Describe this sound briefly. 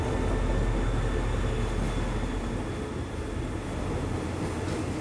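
SRT CDA5B1 diesel-electric locomotive, built by CRRC Qishuyan, running past as it arrives at the platform.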